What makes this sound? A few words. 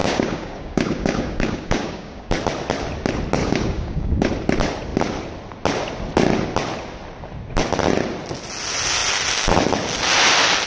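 fireworks cake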